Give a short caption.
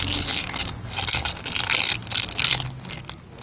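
Thin clear plastic bag crinkling and rustling as it is handled, in uneven bursts with short pauses.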